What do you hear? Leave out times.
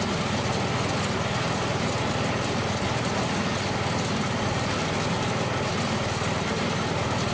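Briggs & Stratton 8 hp single-cylinder engine of a 1985 Toro 826 two-stage snowblower running smoothly, just after a cold pull start.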